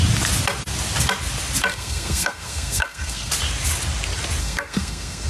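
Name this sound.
machete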